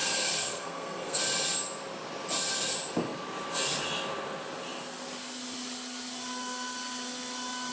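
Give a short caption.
CNC machining center cutting a cast pump housing.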